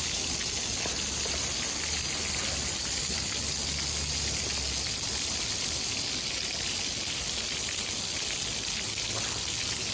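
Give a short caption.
Ground-level plaza fountain: a row of small water jets splashing steadily back into a shallow basin, making an even, rain-like hiss.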